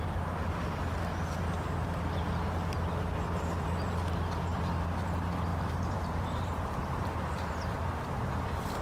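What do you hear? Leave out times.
Mouflon grazing, quietly tearing and chewing grass.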